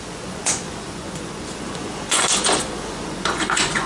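Small metal screws and cooler mounting parts clinking and rattling in a cardboard box as a hand rummages through them: a single click under a second in, a burst of clinks about two seconds in and a few more near the end.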